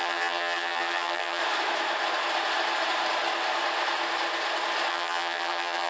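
A Soviet TV-4 benchtop lathe running on a test run after its rebuild, its spindle and gear train turning with a steady whir and an even gear whine.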